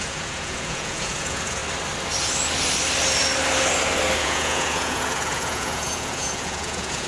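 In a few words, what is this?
train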